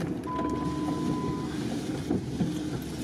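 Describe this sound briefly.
Jeep Grand Cherokee WJ engine running steadily, heard from inside the cabin as the SUV drives over rough, boggy ground, with small rattles and clicks from the body.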